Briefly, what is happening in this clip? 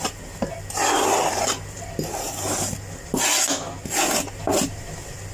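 Metal potato masher pressing boiled potatoes in a stainless steel bowl: rapid, repeated squashing strokes with the masher knocking and scraping against the bowl.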